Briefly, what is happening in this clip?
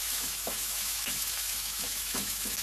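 Sliced onions sizzling steadily as they fry in a nonstick pan, on their way to golden brown.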